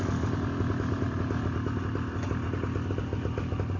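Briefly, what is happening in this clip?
A Vittorazi Moster 185 single-cylinder two-stroke paramotor engine runs steadily at warm-up speed, held around 3000 rpm after a cold start.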